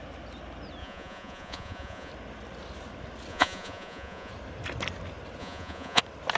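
A few sharp knocks and clicks over a steady outdoor background. The loudest comes about three and a half seconds in, as a plastic bottle strikes the inside of a metal bowl; a few more clicks and taps follow near the end.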